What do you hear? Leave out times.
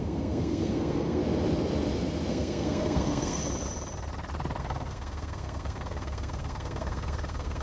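Metre-gauge Montreux–Oberland Bernois electric train running along the track: a steady running noise of wheels on rail.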